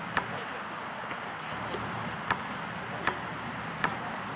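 Basketball bouncing on an asphalt court: several sharp single bounces, irregularly spaced about a second apart, over a steady background hiss.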